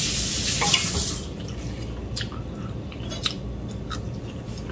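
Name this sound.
cutlery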